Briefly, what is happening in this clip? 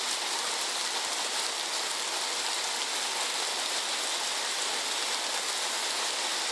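Heavy rain and flowing floodwater, an even, unbroken hiss.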